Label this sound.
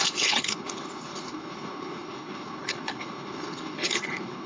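card pack wrapper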